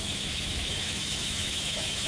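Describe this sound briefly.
NSWGR 59 class steam locomotive 5917 moving slowly, tender-first: a low rumble under a steady high-pitched hiss.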